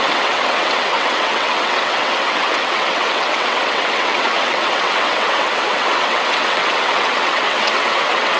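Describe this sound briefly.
Shallow mountain river rushing steadily over cobbles and around boulders.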